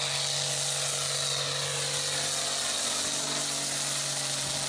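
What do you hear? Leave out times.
Ford farm tractor's diesel engine working hard under load up a hill, towing a dump wagon, with a steady low note. It grows louder as the tractor approaches.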